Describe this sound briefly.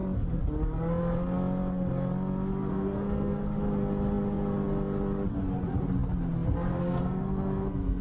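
Car engine revving hard, heard from inside the cabin while the car drifts. The revs rise and fall again and again with the throttle.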